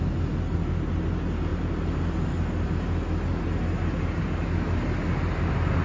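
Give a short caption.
Heavy diesel engines of a Cat 6020 hydraulic mining shovel and a haul truck running in a steady low drone while coal is loaded.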